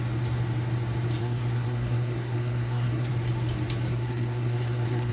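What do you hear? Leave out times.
A steady low hum, with a few faint light clicks now and then.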